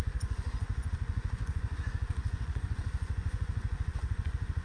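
ATV engine idling with a rapid, even beat.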